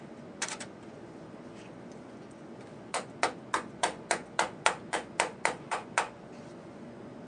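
Plastic test-well holder rapped upside down onto a paper towel on the bench, about a dozen sharp knocks at roughly four a second, to knock leftover wash liquid and bubbles out of the wells. A single light click comes earlier.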